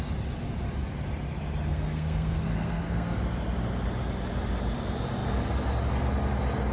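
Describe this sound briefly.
Antique Brockway trucks driving past one after another, their heavy engines pulling with the pitch rising and falling.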